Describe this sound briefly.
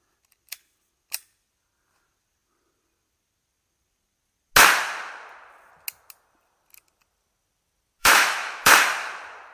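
A .22 semi-automatic pistol firing, each shot a sharp crack with a short ringing tail.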